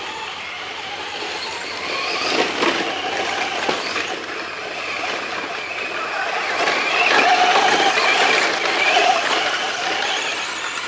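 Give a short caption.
Radio-controlled Traxxas Slash short-course truck driving, its motor whining and wavering in pitch as it speeds up and slows.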